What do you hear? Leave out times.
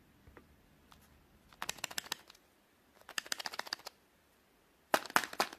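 Crinkling and tearing of a Kinder Joy egg's plastic wrapper being handled and peeled open.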